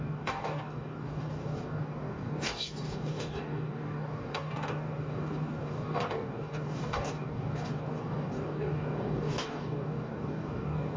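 Split firewood logs knocking and clattering against a long metal oven peel and the stone hearth floor as they are stacked onto a small wood fire at the back of a stone hearth oven: about six sharp knocks, the loudest about two and a half seconds in, over a steady low hum.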